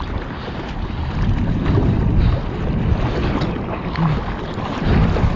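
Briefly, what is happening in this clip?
Water splashing and rushing against a surfboard's nose as it moves through choppy water, with wind buffeting a GoPro's microphone.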